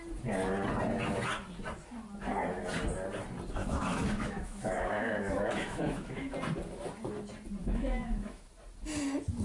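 A pet dog making repeated growls and whines in play while a person roughhouses with it.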